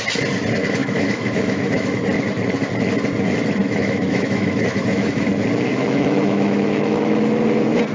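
Car engine running loud and steady, its pitch rising a little in the second half, then fading out near the end.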